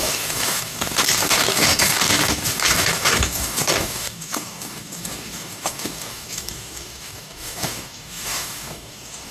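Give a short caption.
Small clicks, taps and rustling of hands at work on a Biasi combi boiler's display circuit board as it is changed: connectors unplugged and parts handled.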